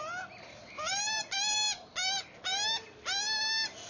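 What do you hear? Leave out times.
Young Pacific black ducks calling: loud, short, repeated peeping calls.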